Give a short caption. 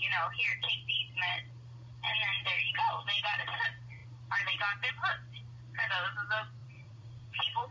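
A person talking steadily over a telephone line, the voice thin and narrow-sounding, with a steady low hum underneath.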